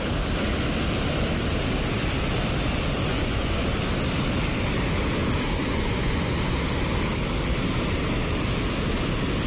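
Steady rush of water pouring over a concrete dam spillway and crashing into the pool below, loud and unbroken.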